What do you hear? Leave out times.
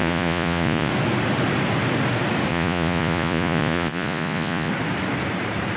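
Steady rushing outdoor noise, even from low to high pitch.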